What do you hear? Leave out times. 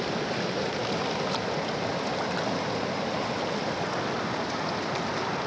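River water rushing over rock ledges and low cascades in rapids: a steady, unbroken rush of white water.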